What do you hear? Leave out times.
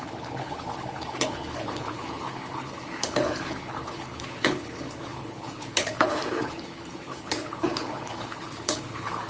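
A thick salan of cluster beans, potatoes and mutton bubbling and boiling in an open aluminium pressure cooker.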